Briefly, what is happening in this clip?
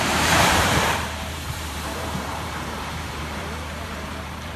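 Surf washing on a beach, with wind rumbling on the microphone.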